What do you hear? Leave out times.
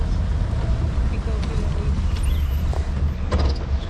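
Open-top safari jeep driving along a forest track: a steady low engine and road rumble.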